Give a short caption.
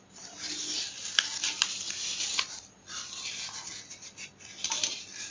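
A sheet of origami paper rustling and crinkling as it is handled and folded, in uneven bursts. Every so often there is a short crisp snap where a crease is pressed flat.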